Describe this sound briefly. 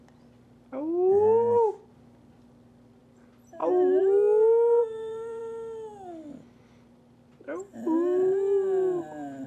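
Shetland sheepdog howling, about seven drawn-out howls that rise and fall in pitch with short breaks between them. The dog is still drugged, hours after hip surgery.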